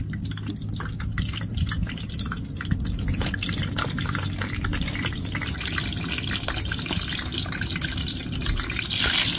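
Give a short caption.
Vegetable slices frying in hot oil in a shallow pan over a wood fire.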